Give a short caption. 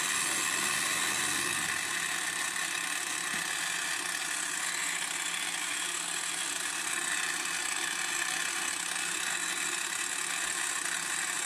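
Direct-drive pillar drill motor running steadily with an end mill, milling a metal block on an XY table.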